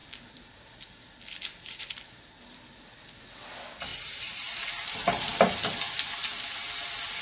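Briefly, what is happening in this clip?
Cabbage patties frying in hot oil in a frying pan.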